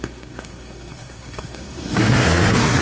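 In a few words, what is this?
rushing noise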